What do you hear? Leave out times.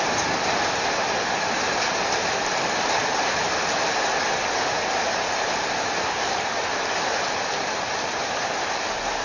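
Thunderstorm.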